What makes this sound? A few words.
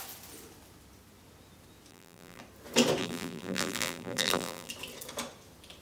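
bar clamp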